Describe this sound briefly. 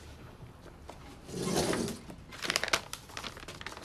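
Handling noise.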